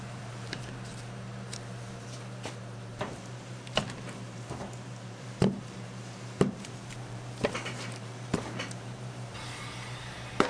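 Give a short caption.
Blocks of butter being handled and set into a frying pan: scattered knocks and taps over a steady low hum.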